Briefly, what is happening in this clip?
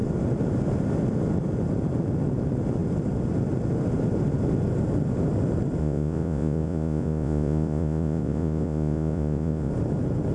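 The Pegasus Quantum microlight trike's Rotax 582 two-stroke twin and pusher propeller run steadily at climb power, a loud, even drone mixed with the rush of the open-cockpit airflow.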